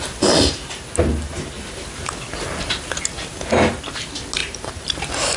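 Person eating rice and greens by hand from a steel plate: chewing and small mouth and finger sounds, with two loud, short mouth noises about half a second in and just under four seconds in.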